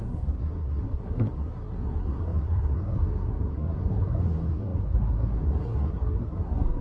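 Steady low rumble of an articulated lorry's diesel engine and tyres on the road, heard from inside the cab while driving. There is a single sharp click about one and a half seconds in.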